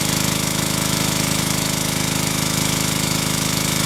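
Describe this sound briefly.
Engine-driven water pump running steadily while it drains a pond, with water gushing from its discharge hose.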